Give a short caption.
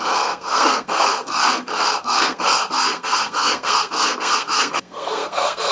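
Edge plane's sole rubbed back and forth on coarse sandpaper, sanding the red paint off its bottom.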